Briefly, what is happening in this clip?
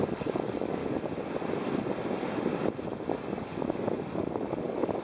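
Whitewater pouring over a weir: a steady, full rush of falling and churning water.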